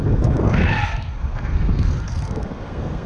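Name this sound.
wind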